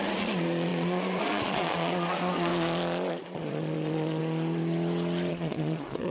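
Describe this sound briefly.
Rally cars at full speed on a tarmac special stage, engines revving hard, with the pitch climbing and falling back again and again through gear changes, and tyres squealing in the corners. Several cars pass one after another.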